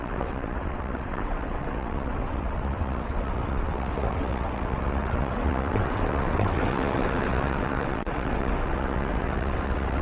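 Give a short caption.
Downtown street traffic: cars driving by over a steady low rumble.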